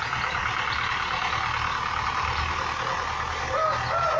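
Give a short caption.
Spring birdsong.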